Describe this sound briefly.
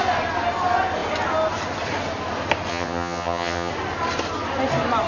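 Indistinct background voices and chatter.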